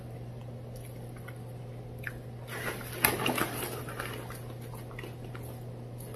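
A person biting into and chewing a fried chicken sandwich, faint, with a short burst of crunching about three seconds in.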